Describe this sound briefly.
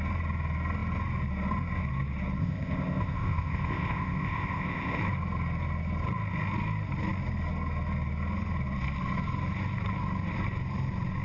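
A 650 cc single-cylinder dual-sport motorcycle engine and exhaust running close to the microphone while riding, its note stepping up and down with throttle and gear changes.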